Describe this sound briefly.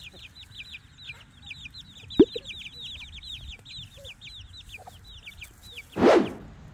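A small flock of chickens with chicks: rapid, repeated high peeping from the chicks throughout, with hens clucking.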